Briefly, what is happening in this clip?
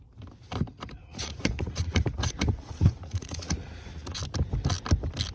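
Socket ratchet wrench clicking as a bolt in a car's pedal box is undone, with the tool knocking and scraping against the metal pedal bracket. Irregular clicks and knocks come first.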